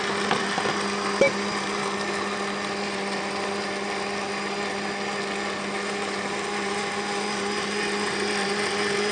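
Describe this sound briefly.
A few light clicks.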